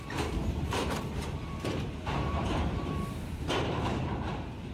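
Loaded cargo trucks driving over the steel-grating loading ramp of a ferry: a low engine and tyre rumble, with heavy metallic clanks as the wheels cross the ramp plates. There are several clanks, and the loudest comes about three-quarters of the way in.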